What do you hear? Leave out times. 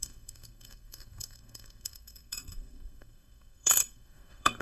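Small metallic clicks and scrapes of a precision screwdriver backing out the tiny screws that hold the cam on a brass lock cylinder.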